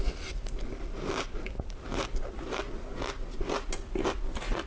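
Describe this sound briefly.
Crunching of blender-shaved ice being bitten and chewed, a dense run of crackling clicks.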